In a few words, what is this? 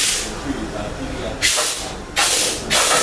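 air tool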